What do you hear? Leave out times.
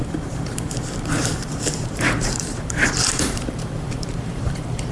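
Plastic shrink wrap crinkling and tearing as it is cut and peeled off a boxed record set, in scattered short crackles.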